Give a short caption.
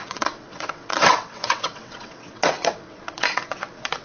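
A rigid clear plastic display case being handled and opened by hand: irregular plastic clicks and crackles.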